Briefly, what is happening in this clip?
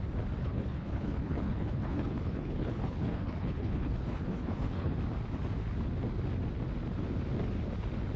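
Steady wind noise buffeting the microphone, a continuous low rumble with hiss above it and no distinct events.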